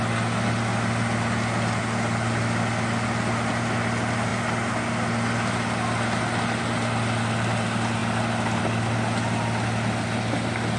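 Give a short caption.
A gold suction dredge running: its engine-driven pump drones steadily at a constant speed, mixed with water gushing out of the sluice box.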